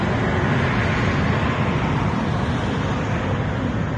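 Jet airliner passing low overhead on approach: a steady deep engine rumble that slowly fades.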